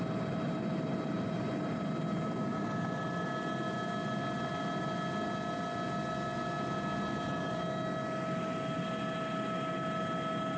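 Helicopter running, heard from inside its cabin: a steady high whine over a dense, even rumble from the rotor and engine, with no change in pitch or loudness.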